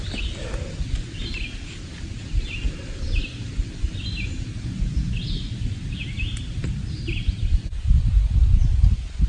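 A songbird repeating a short, falling chirp note roughly once a second, over a low rumble of wind on the microphone that grows louder near the end.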